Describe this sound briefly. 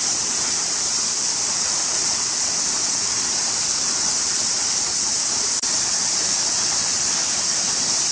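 Summer cicada chorus: a steady, high-pitched droning hiss that holds at an even level without a break.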